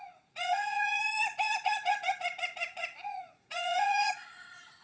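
Ayam Ketawa laughing rooster crowing. A brief note leads into a long held note, which breaks into a quick, stuttering run of short syllables like laughter. After a short pause, one more held note fades away near the end.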